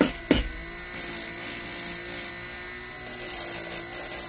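Milwaukee M12 rotary tool running steadily at one speed, driving a flex-shaft grinder extension, with a faint high hiss that comes and goes. Two sharp knocks near the start.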